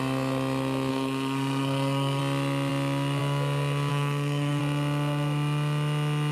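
Portable fire pump's engine running flat out at a steady high pitch, driving water through the attack hoses. Near the end its pitch dips and wavers.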